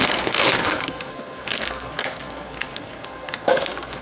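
Plastic zip-top bag crinkling as cooked chicken is pulled out of it, dying away after about a second into light rustles and small taps as the meat is handled in a bowl, with one sharper tap near the end.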